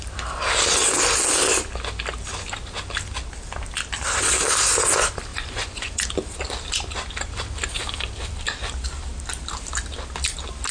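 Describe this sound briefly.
Close-miked eating of budae jjigae (Korean army stew).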